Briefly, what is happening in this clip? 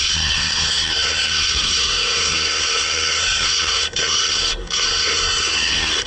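Battery-powered backpack electrofishing unit giving a steady high-pitched electric buzz as current is sent into the water.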